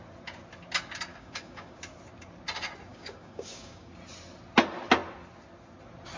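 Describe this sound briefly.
Alternator on a bus engine being worked off its mounting bracket by hand: scattered metallic clicks, scrapes and knocks.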